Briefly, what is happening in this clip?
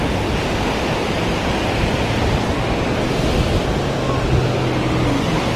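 River water rushing steadily, a constant even hiss with no let-up.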